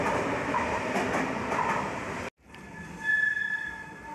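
Nuremberg U-Bahn train rolling along the platform, a steady rumble with repeated wheel clicks over rail joints. About halfway through the sound cuts off abruptly, then a quieter, more distant train is heard with a high, steady wheel squeal.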